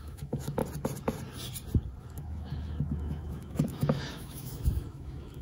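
Spreading knife scraping and smearing caulk over a crack in a wall, in short irregular strokes with a few small clicks.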